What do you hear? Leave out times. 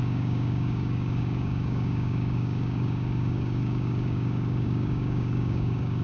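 1996 Harley-Davidson XLH883 Sportster's air-cooled V-twin running steadily under way at cruising speed, heard from the rider's seat.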